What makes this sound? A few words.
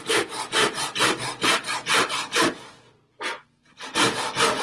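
handsaw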